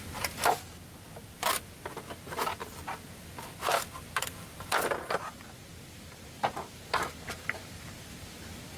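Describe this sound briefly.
Machete chopping at bamboo poles: irregular sharp cracks and knocks, sometimes in quick pairs or threes.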